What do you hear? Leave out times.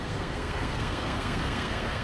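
Street traffic noise from vehicles passing on a busy seafront road.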